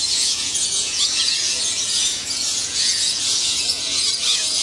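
A dense, steady chorus of many birds chattering at once, high-pitched and continuous.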